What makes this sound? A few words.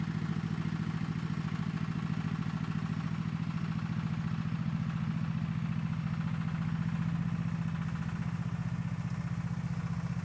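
tractor engine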